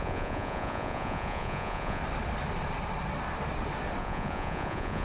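Steady running noise of an express train heard from inside the passenger carriage: wheels rolling on the rails and the coach's own rumble, even throughout.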